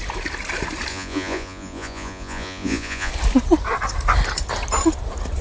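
An excited dog panting, with a few short high whines around the middle and again near the end.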